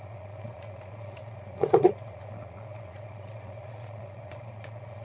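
A steady low hum, with faint scattered ticks and one short vocal sound from a man about two seconds in.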